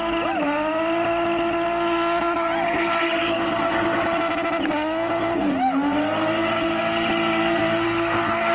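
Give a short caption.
BMW E30's M20 straight-six engine held at high revs while spinning, with the rear tyres squealing. The revs stay high and steady, and several times they dip briefly and climb straight back.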